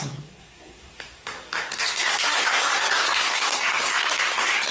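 A sharp click from a key of a cassette boombox, then an audience applauding, the clapping starting about one and a half seconds in and building to steady applause.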